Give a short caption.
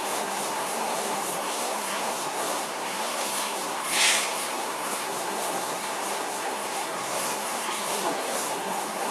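Blackboard duster wiping chalk off a chalkboard.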